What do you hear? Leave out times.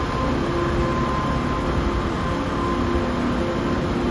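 The Paccar 460 bhp Euro 6 diesel engine of a DAF XF106 tractor unit idling steadily: a low rumble with a few faint steady tones that swell and fade.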